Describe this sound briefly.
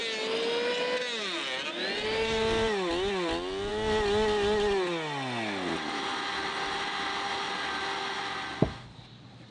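Handheld electric wood planer running as it is pushed along a plank.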